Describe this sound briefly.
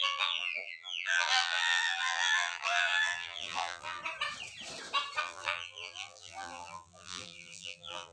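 A flock of chickens clucking, with roosters crowing several times in long loud calls.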